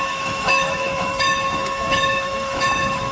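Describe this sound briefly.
Steam locomotive standing with steam up: a steady high whine and a continuous hiss of steam.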